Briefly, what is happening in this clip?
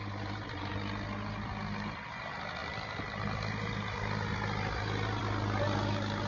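Mahindra Arjun Novo tractor's diesel engine running steadily under load as it pulls a harrow through the soil. It grows louder as it comes close.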